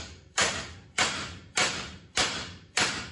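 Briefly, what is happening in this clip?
Hammer blows on a long steel punch driven against the old front spindle of a 1970 Chevy C10, beating the stuck lower ball joint loose.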